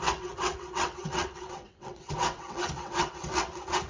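Jeweler's saw blade cutting through sheet metal in quick, even back-and-forth strokes, about three a second, with a short pause about two seconds in.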